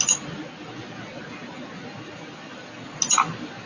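Computer mouse clicks: a quick double click right at the start, then a short burst of about three clicks a little past three seconds in.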